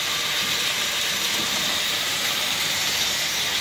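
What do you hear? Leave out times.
Several Märklin model trains running on the layout: a steady whirr of small electric motors and wheels on the rails, with occasional light clicks.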